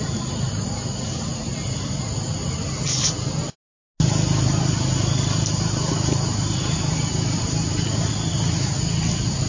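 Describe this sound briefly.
Outdoor forest ambience.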